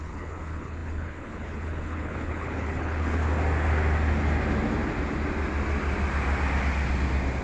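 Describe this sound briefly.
A passing motor vehicle.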